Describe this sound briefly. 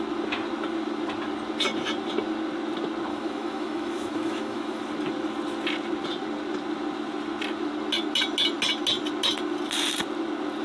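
Portable stick welder humming steadily while steel tubes are laid out, with a few sharp metal knocks.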